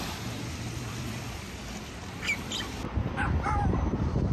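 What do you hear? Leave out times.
Small waves washing onto a sandy beach.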